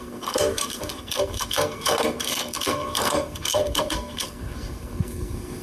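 Beaded metal pull chain on an Emerson Designer Series ceiling fan being handled at the speed switch: a quick string of about a dozen sharp clicks and rattles over about four seconds, with some light metallic ringing. The fan motor hums faintly and steadily underneath.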